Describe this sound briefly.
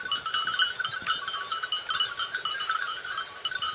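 Small collar bells on a pack of Porcelaine hounds jingling without pause as the dogs search for a hare's scent.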